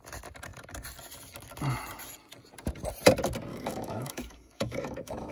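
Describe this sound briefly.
Plastic dash trim and wiring connectors being handled: scattered small clicks and rubbing as plug connectors are pulled off a car's cigarette lighter socket.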